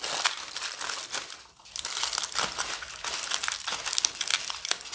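Aluminium foil crinkling and crackling as a strip is wrapped and squeezed by hand around a small foil figure's leg, with a short pause a little under two seconds in.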